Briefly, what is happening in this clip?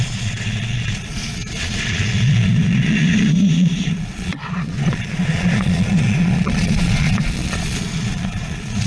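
Skis carving turns on snow, the edges scraping and hissing in swells with each turn, under a rumble of wind buffeting the microphone at speed.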